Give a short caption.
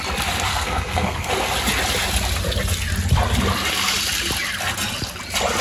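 Pond water splashing and trickling as a man wades waist-deep and scoops water over himself, in several uneven surges.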